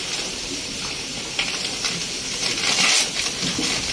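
Plastic biscuit wrapper crinkling and tearing as it is opened, with the loudest crackle about three seconds in, over a steady hiss of rain.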